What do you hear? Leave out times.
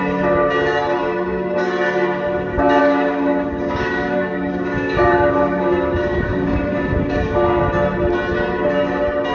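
The bells of a church tower ring together in a continuous peal, several pitches struck over and over.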